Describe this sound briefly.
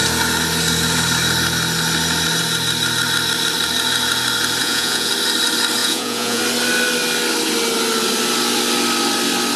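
Homemade 2x72 belt grinder, driven by a treadmill DC motor, grinding a steel wrench held on the platen: a steady abrasive hiss over the motor's whine.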